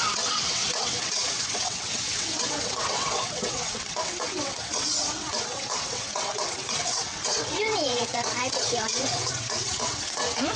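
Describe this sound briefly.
Metal spatula stirring and scraping against a steel wok while food fries in oil: a steady sizzle with irregular sharp clicks and scrapes of metal on metal.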